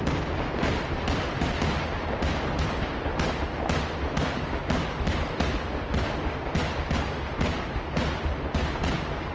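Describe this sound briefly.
Daytime aerial fireworks.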